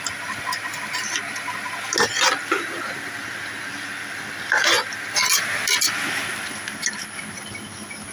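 Metal spoon stirring soaked rice into chicken masala in a large metal pot: wet scraping with a few sharp clinks of the spoon against the pot, the loudest about five to six seconds in.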